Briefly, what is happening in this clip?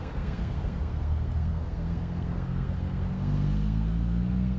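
Street traffic: car engines running and vehicles passing.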